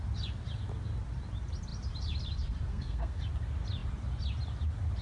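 Small songbirds chirping over and over, short quick notes that sweep downward, over a steady low outdoor rumble, with a brief thump near the end.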